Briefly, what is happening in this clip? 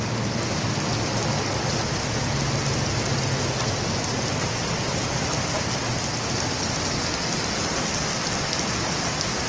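Heavy rain pouring onto wet asphalt pavement, a steady hiss.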